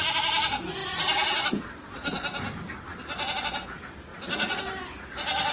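A herd of goats bleating, about six wavering bleats one after another.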